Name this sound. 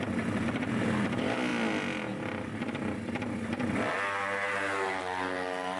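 motorcycle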